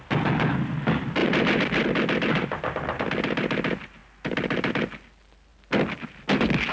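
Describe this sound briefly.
Machine-gun fire in long, rapid bursts, broken by shorter bursts and brief pauses.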